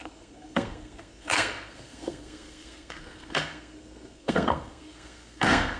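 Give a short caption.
Hard plastic knocks and clicks from a Milwaukee M18 2-gallon wet/dry vacuum's battery compartment as it is opened and the M18 battery is unlatched and pulled out.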